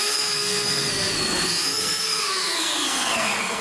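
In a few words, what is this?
electric drill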